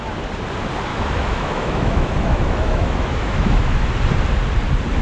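Surf washing against a rocky shoreline, a steady rushing noise, with wind rumbling on the microphone.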